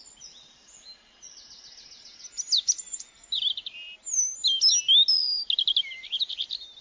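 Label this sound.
songbird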